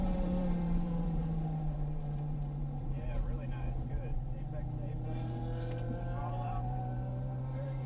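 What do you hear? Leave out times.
Acura RSX Type-S's K20 2.0-litre four-cylinder engine pulling hard on track, heard from inside the cabin.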